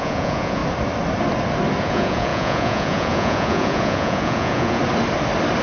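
Steady roar of ocean surf breaking, a continuous wash of noise that begins to fade out at the very end.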